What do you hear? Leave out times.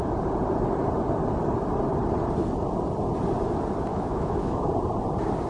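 Avalanche of snow and ice from a collapsing glacier rumbling down the mountainside.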